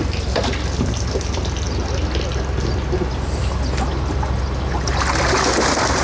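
Water pouring and splashing steadily as live crucian carp are released from a transport tank into the pond, growing louder about four and a half seconds in, over a low steady hum.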